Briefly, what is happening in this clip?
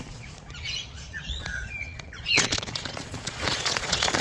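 A displaying peacock shivering his fanned train, a rustling, rattling shimmer of the quills in several bursts.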